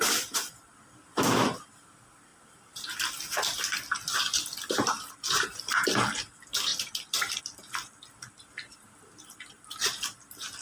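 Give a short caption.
Meat cleaver chopping raw chicken on a wooden chopping block.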